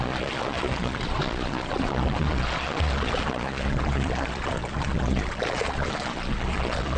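Choppy sea water sloshing and splashing close to the microphone, with wind buffeting it in uneven gusts.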